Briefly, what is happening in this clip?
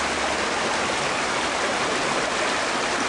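Shallow river rushing steadily over rocks, a continuous watery hiss.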